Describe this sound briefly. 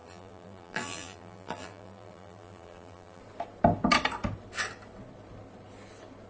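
Clinks and knocks of kitchenware around an enamelled cast-iron casserole.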